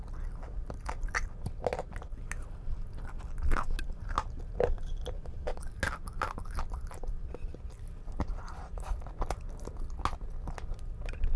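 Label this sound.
chewing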